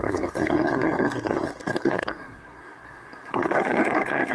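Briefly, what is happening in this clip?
Honey being sucked out of stingless bee honey pots through a plastic suction tube: a continuous wet gurgling slurp.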